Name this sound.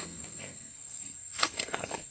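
digging tool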